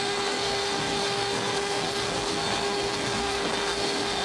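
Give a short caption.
Brushless electric motor and propeller of a Funjet flying wing whining steadily over a hiss of rushing air, heard from onboard.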